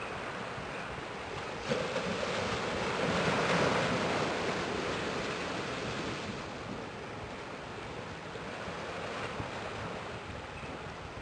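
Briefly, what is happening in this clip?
Steady rush of water with wind noise on the microphone.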